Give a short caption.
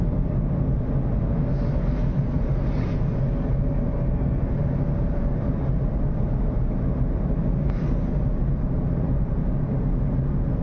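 Steady drone of a moving vehicle's engine with road and wind noise while driving.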